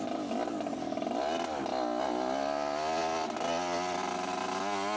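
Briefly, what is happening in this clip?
Motocross bike engine revving hard and easing off again and again.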